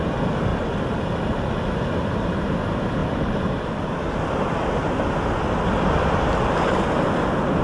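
Small ocean waves washing in over sand and flat rock at the water's edge, a steady rush of surf, with wind buffeting the microphone.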